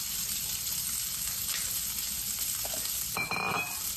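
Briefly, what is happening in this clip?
Sliced sausage sizzling in a hot nonstick skillet, frying in its own fat with no oil added, with a spatula stirring and scraping the pieces. A few louder knocks and clatters stand out.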